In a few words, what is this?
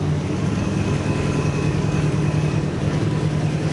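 car engine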